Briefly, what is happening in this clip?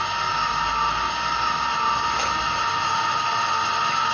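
ESU LokSound HiFi sound decoder in a Piko model of an ÖBB class 2016 diesel locomotive, playing its diesel engine start sound through a passive radiator speaker.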